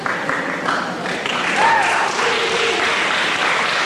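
Audience applauding, with people's voices mixed in; the clapping swells about one and a half seconds in.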